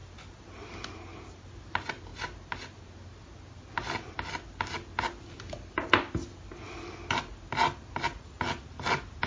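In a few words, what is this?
pastel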